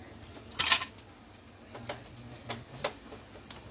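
Irregular clicks and small knocks from handling the plastic parts of an Epson L1300 inkjet printer during disassembly. A louder rattle comes about a second in, followed by a few single clicks.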